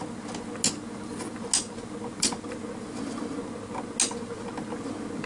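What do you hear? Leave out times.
About eight sharp, single clicks at irregular intervals, most likely the push switch on an under-shelf LED light fixture being pressed to cycle its soft and bright settings. A steady low hum lies underneath.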